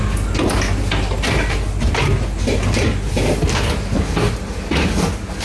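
Footsteps going up a narrow indoor staircase: a run of uneven thumps, about two a second, with a steady low hum underneath.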